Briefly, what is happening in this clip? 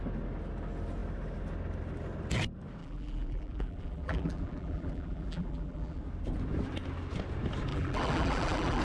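Farm machinery engine running steadily while fertiliser is spread, its sound changing abruptly several times.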